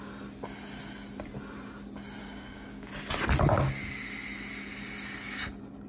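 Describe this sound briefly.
Breathy puffs of someone blowing up a balloon through a drinking straw.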